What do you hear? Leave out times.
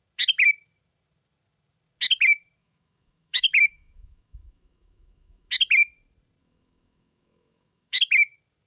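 Sooty-headed bulbul (kutilang) calling.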